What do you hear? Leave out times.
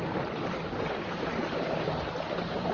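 E-bike rolling along a gravel track.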